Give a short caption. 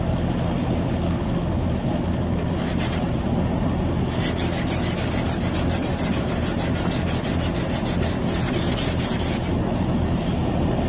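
Sand cloth rubbing back and forth on a copper refrigerant suction line in spells of rapid strokes, cleaning the copper bright before it is cut and brazed. Under it, a steady hum from the running air-conditioning condensing unit.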